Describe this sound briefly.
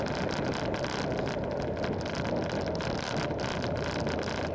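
Wind buffeting the microphone of a bicycle-mounted camera.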